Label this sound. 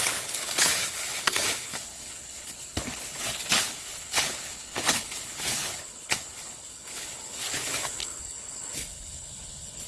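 digging stick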